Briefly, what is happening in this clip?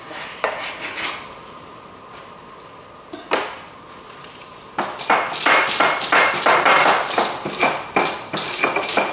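Stone pestle pounding and grinding red chilies and shallots in a stone mortar for sambal.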